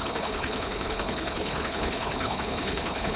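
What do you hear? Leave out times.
Cordless drill-driver with a socket on the flywheel nut, spinning a small engine's crankshaft with the spark plug out and no compression: the drill spins up quickly to a steady high whine and runs evenly.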